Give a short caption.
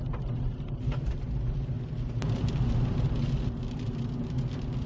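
Steady low rumble of a car's engine and tyres heard from inside the cabin while driving on a wet road.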